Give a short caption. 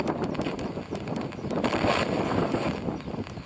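FM radio static from a Grundig G6 Aviator's speaker as it is tuned step by step up the FM band between stations: a hiss that swells and drops abruptly.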